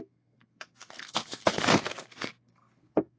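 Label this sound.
plastic wrapping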